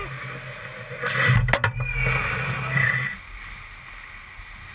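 Ice hockey play on a rink: skates scraping the ice, with a few sharp clacks of stick on puck about one and a half to two seconds in. It is quieter after about three and a half seconds.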